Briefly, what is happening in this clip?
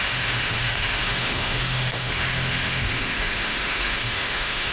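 Diced zucchini, carrot and onion sizzling in oil in a frying pan as they are stirred, with a few sharp knocks.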